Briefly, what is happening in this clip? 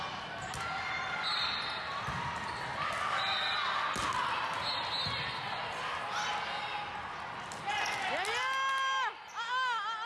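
Indoor volleyball play in a large, echoing hall: the ball struck several times, sharp and separate, amid the voices of players and spectators.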